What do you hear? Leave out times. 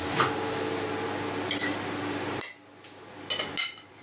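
A metal spoon scraping and clinking against a ceramic bowl as a soft filling is scraped out.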